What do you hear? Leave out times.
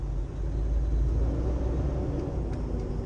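In-cab sound of a 2015 Kenworth T680 semi-truck driving on the highway: a steady low engine and road rumble.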